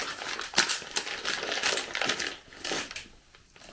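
Plastic Maltesers sweet bag crinkling as a hand rummages inside it for a chocolate. The rustling comes in irregular bursts and dies down for the last half-second or so.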